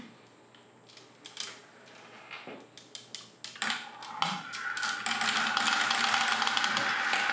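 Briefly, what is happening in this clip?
A stream of small plastic balls rolling and clacking along a plastic marble-run track in rapid runs of clicks, mixed with water pouring and splashing through the course.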